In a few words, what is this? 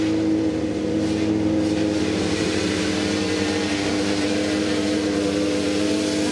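dirt bike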